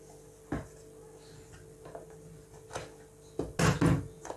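Scattered knocks and taps on an upturned aluminium cake tin resting on a plastic plate: the tin is turned over and its bottom patted by hand to release the baked cake. A single knock about half a second in, then a quick cluster of knocks near the end.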